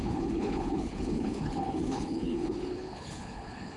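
Articulated tram rolling close past on curving street track, a dense steady rumble of wheels on rails with a faint steady whine above it. The sound drops away about three seconds in.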